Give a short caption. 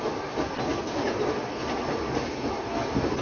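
Narrow-gauge train carriage running along the track.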